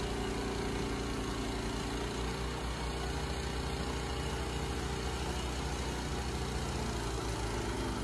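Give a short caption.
Wood-Mizer LX25 portable band sawmill running, its engine and band blade working steadily through a log.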